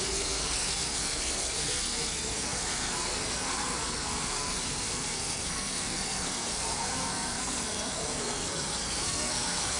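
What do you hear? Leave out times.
A 260 W CO2 laser cutting machine running while it cuts 20 mm MDF: a steady, unbroken hiss of air at the cutting head.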